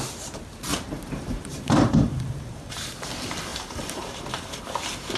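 Photos and albums being handled: paper rustling and small clicks, with two sharp knocks close together about two seconds in.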